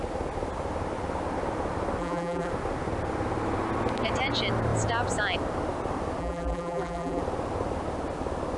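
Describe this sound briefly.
BMW R1150RT-P police motorcycle's boxer-twin engine idling at a standstill. Two short bursts of a wavering voice come over it.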